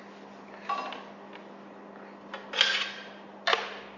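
Light metallic clinks and scrapes as an inspection probe is worked down a spark-plug hole of a Bristol Hercules radial engine. There are four or so short knocks, the loudest about three seconds in, over a steady low hum.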